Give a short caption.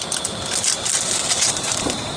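Camp cooking at a stainless steel pot.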